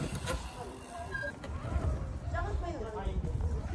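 Indistinct voices talking over a steady low rumble, with a couple of sharp clicks in the first second and a half.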